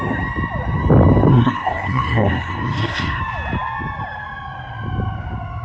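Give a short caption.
Ambulance siren wailing as the vehicle passes.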